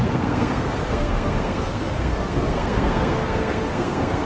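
Heavy rain pouring steadily, with a deep rumble of thunder that is loudest right at the start.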